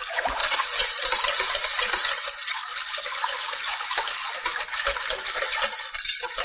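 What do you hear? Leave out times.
Wire balloon whisk beating a thick soy-based sauce in a stainless steel bowl: a steady wet swishing and churning, with many light ticks of the wires against the bowl.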